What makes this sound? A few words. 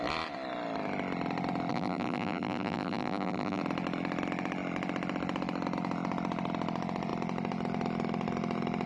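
chainsaw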